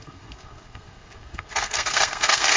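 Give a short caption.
GAN 356 XS speedcube being turned very fast by hand.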